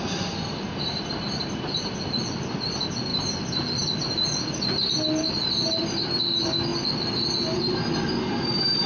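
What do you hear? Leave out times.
PKP Intercity passenger coaches rolling slowly along the platform and braking to a halt, with the low rumble of the carriages throughout.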